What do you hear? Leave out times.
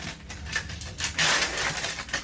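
Handling noise from clinical supplies and instruments.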